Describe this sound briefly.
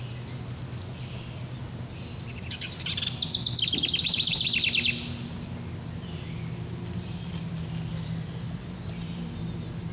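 Small birds chirping over a low steady hum.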